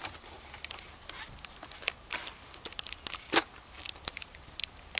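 Thin plastic snack packaging crinkling and crackling, with irregular sharp crackles as it is handled and pulled open.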